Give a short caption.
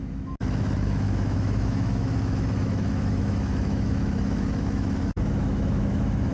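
Fishing trawler's inboard engine running steadily, a low drone with a hum of steady tones.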